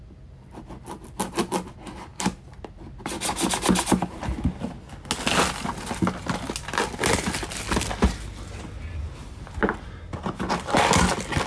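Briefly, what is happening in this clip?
Cellophane shrink wrap being torn off a trading-card box and crinkled in the hands.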